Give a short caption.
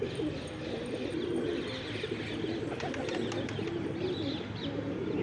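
A flock of domestic pigeons cooing continuously, many low coos overlapping, with occasional short clicks among them.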